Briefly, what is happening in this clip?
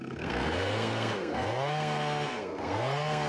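Two-stroke chainsaw making the back cut through a standing tree, its engine revving up and down over and over as the throttle is worked.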